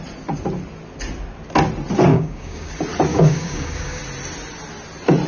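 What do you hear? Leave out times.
Small wooden drawers of an antique-style chest being slid open and pushed shut by hand: a string of short wood-on-wood scrapes and knocks.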